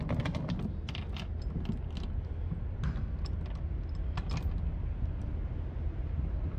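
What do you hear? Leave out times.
Steel load-securement chain clinking and rattling as it is handled and hooked to a ratchet binder: irregular metallic clinks over a steady low rumble.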